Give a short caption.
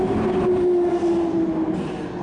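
Nankai 2000 series electric train's inverter-driven traction motors whining in several tones whose pitch slowly falls, over the rumble of the cars, as the train slows along the platform.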